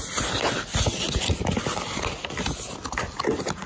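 Paper and cardboard being handled: a greeting card drawn out of a kraft paper envelope, with irregular crinkles and sharp taps, a few louder ones about one and a half, two and a quarter and three and a half seconds in.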